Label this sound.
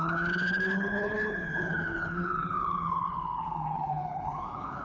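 siren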